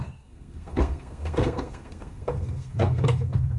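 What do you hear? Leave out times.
Tools being handled on a plywood workbench.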